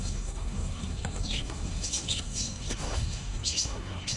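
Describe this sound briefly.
A flock of budgerigars chirping off and on in short, high calls, with wing flutters, as they feed on soaked black chickpeas. The calls come irregularly throughout.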